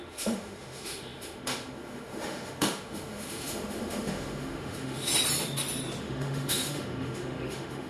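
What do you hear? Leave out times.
A knife cutting the packing tape along the top of a cardboard TV box, with scrapes and knocks of the cardboard being handled.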